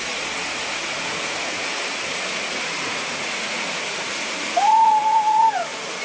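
Waterfall pouring steadily down a rock face. About four and a half seconds in comes a loud, held, high-pitched vocal whoop that rises, holds for about a second and falls away.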